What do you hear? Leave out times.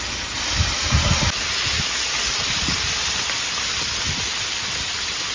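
Chicken pieces frying in a pan of hot oil.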